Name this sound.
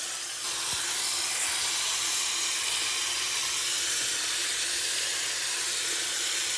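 water tap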